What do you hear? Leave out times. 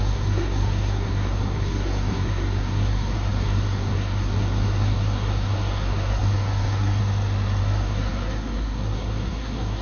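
Diesel engine of a long-reach Hitachi excavator running steadily as the boom raises and swings the bucket.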